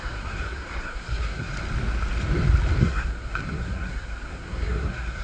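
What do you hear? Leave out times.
Wind rumbling on the camera's microphone over the rough, breaking water of a tide race, with water splashing around the bow of a sea kayak as it is paddled.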